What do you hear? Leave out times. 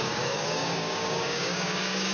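Two drag-racing cars' engines, one of them supercharged, running loudly at the starting line. Later the engine note climbs steeply as the cars launch and run.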